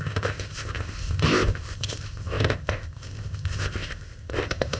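Zipper on a small fabric belt pouch being worked closed, with the fabric rustling as it is handled, and a quick run of clicks near the end.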